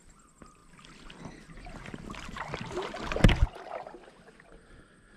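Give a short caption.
Shallow creek water splashing and sloshing in irregular spells.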